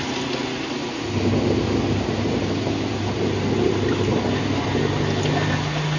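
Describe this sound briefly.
Water running or splashing over a steady low machine hum.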